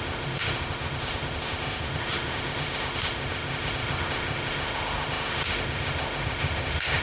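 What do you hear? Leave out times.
Kitchen scissors snipping fresh coriander leaves, about ten crisp snips at uneven intervals, each a short sharp click of the blades closing.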